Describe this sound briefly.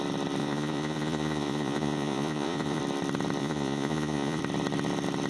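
33cc backpack brushcutter engine idling steadily at a constant pitch.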